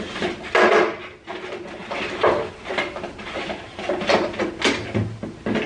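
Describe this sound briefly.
Toiletries and clear plastic organizer bins being handled inside a bathroom vanity cabinet: irregular clicks, knocks and rustles.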